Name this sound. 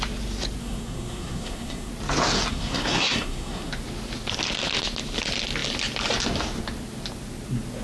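piping bag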